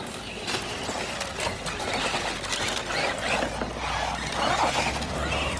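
Electric Tamiya radio-controlled cars driving on a dirt track: motors running and tyres scrabbling over the soil, with scattered sharp clicks and knocks.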